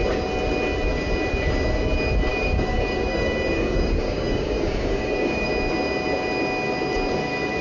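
A steady low rumble with a few faint, steady high-pitched whines above it, even throughout: continuous machine-like background noise.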